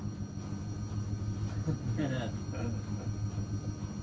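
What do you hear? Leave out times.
Zanussi Washcraft EW800 front-loading washing machine running late in its Cotton 40 cycle, before the spin.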